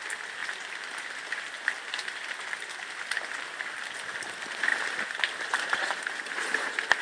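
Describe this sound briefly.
Footsteps pushing through undergrowth.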